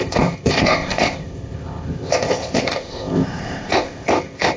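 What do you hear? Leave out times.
Dishes and metal utensils being handled and set down.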